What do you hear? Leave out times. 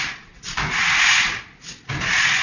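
Drywall smoothing blade on a telescopic pole drawn across wet joint compound over the taped ceiling joints.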